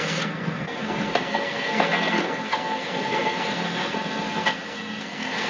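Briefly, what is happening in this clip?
Benchtop pillar drill running, its stepped drill bit cutting holes through the thin steel wall of a beer can, with a steady motor hum under scraping and grinding.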